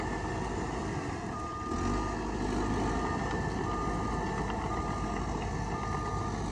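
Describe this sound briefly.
Heavy diesel engines of a dump truck and bulldozer running and revving at work.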